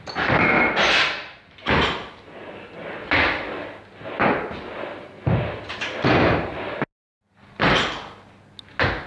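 A string of sharp knocks and thuds, about nine and irregularly spaced, the loudest near the start. They come from a loaded barbell with bumper plates clanking and from feet stamping on the lifting platform as a weightlifter does jerks from the stands.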